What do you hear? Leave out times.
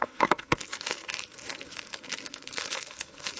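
Clear plastic wrapping around a set of connecting-rod bearing shells being crinkled and handled in the hands: an irregular run of crackles with a few sharp clicks.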